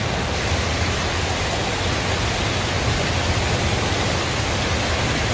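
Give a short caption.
Heavy rain pouring steadily in a thunderstorm.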